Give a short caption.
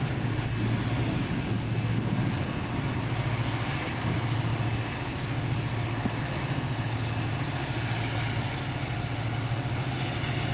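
Towboat's diesel engines droning steadily as they labor to push a heavy barge tow upstream, a constant low hum with a hiss above it.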